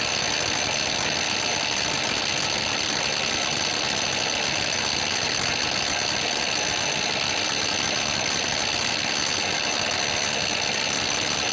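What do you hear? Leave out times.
Hitachi SF-160KJS top-loading washing machine's drive running under the tub, with the motor, belt and clutch pulley spinning.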